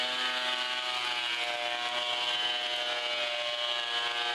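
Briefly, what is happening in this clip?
A ProCraft PD-2300 benchtop thickness planer running loud. It starts with a high motor whine while running free.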